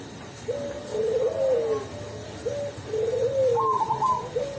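Zebra dove (perkutut) of the black cemani strain singing, with a run of short, repeated cooing phrases that rise and then fall in a low warble.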